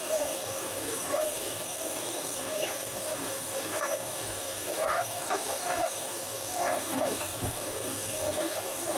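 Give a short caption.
Vacuum cleaner running with a steady hiss and whine.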